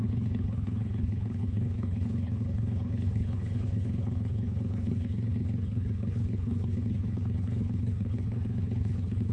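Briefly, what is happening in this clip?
Honda GL motorcycle's single-cylinder four-stroke engine running steadily through a newly fitted aftermarket exhaust, with no revving. It is run to check the exhaust for leaks, and it is found not to be leaking.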